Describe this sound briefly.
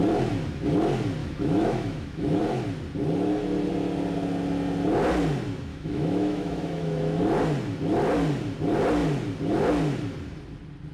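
2015 Yamaha YZF-R1's crossplane inline-four, breathing through an Arrow Competition 3/4 exhaust with direct piping and a Race-Tech titanium silencer in place of the stock catalyst box and muffler, revved in neutral in quick repeated throttle blips.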